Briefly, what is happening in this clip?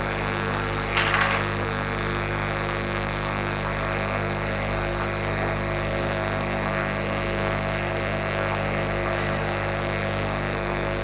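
Steady electrical mains hum with many evenly stacked overtones, running unchanged through the pause.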